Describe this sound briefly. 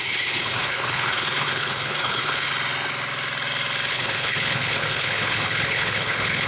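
Mamod SP5 twin-cylinder model steam engine running steadily with its flywheel spinning.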